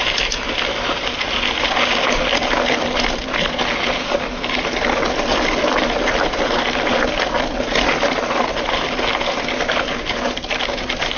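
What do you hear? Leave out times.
Mountain bike riding over a dirt singletrack: tyres rolling on dirt and gravel, with a continuous fast clatter of chain and drivetrain rattle.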